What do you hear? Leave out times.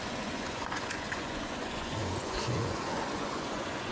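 Steady rushing and churning of a pond's paddlewheel aerator beating the water.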